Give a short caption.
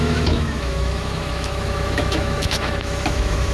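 Cat D4K dozer's diesel engine idling steadily, with a few light clicks over it.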